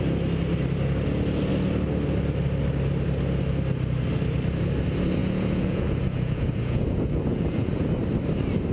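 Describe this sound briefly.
Small mini hotrod car's engine running steadily while driving in traffic, heard from the car carrying the camera.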